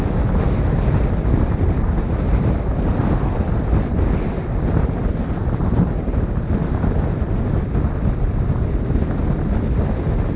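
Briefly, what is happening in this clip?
Steady wind noise buffeting the microphone of a GoPro on a moving car, over low road and engine noise.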